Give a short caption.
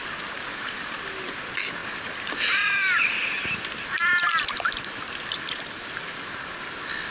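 Choppy lake water lapping under a steady hiss of wind and water.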